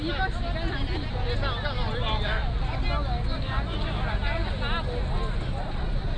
澎湖魚市場, Magong City - Walking in the fish market
Walking in the fish market
Magong City, Penghu County, Taiwan, 22 October 2014